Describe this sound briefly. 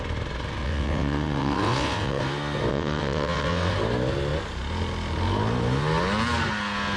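Two-stroke enduro dirt bike engines: a steady idle, with the revs rising and falling in surges several times, and a couple of sharp knocks in between.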